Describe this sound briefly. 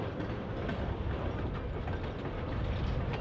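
A freight train of autorack cars and tank cars rolling past, its steel wheels clicking over the rail joints in a continuous stream over a steady rumble.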